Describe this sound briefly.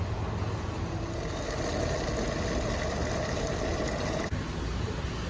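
Diesel fuel running from a pump nozzle into a vehicle's tank: a steady rushing with a low hum from the pump.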